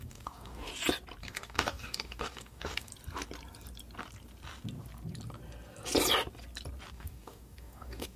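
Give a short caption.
Close-miked eating: chewing and crunching mouthfuls of curry with cabbage, with short clicks of a spoon on the plate.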